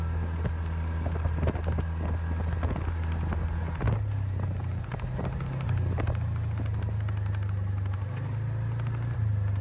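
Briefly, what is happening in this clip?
A vehicle's engine running steadily as it drives over a rough grassy track, with scattered knocks and rattles from the bumps.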